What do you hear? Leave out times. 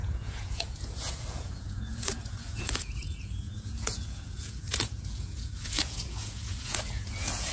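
Dandelion stems snapping as the flowers are plucked by hand.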